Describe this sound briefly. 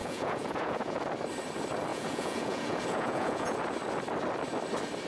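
Moving train: a steady, dense rushing noise of wheels on track and air.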